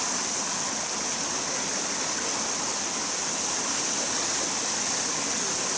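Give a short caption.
Water spilling over a low weir and rushing through a rocky mountain stream.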